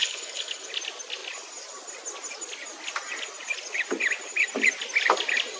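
Nature ambience of an insect's high, steady buzz coming and going in stretches of about a second, over many short bird chirps that grow louder near the end. It cuts off abruptly at the end.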